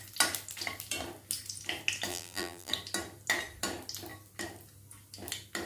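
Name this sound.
ladle in pan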